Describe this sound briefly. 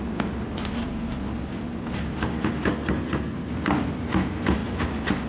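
Kitchen knife chopping fresh dill on a wooden cutting board.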